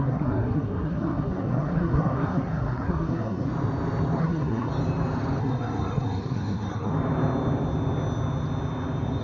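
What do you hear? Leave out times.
Radio-controlled OV-10 Bronco model airplane flying overhead.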